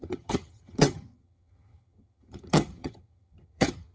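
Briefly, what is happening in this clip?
Plastic VHS clamshell case being handled, turned over and opened.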